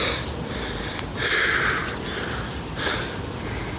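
A man breathing hard while catching his breath after push-ups: three faint, slow exhales about a second and a half apart. The breathing is the sign of fatigue from the continuous exercise.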